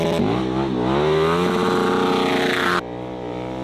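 KTM 1290 Super Duke R's V-twin engine revving up and down hard as the bike drifts sideways with its rear wheel spinning. About three seconds in the sound drops abruptly in level, and the revs keep rising and falling.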